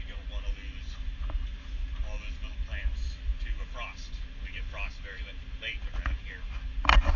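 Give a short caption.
Tractor engine running steadily under load as it pulls a deep ripper through the field, heard from inside the cab, with frequent knocks and rattles from the cab and implement.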